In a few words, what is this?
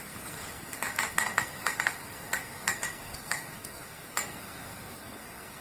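reed handling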